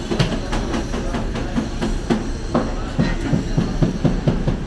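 Busy food-stall kitchen clatter: quick knocks and clinks of utensils and dishes, falling into a run of about four knocks a second in the second half, over a steady low rumble.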